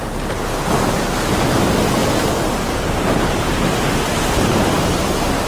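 Seawater rushing and splashing in a sailboat's bow wave close to the microphone, with wind on the mic. The rush swells about a second in and stays full.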